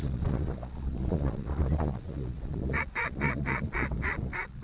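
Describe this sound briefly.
Geese honking and ducks quacking, over a steady rush of wind on the microphone.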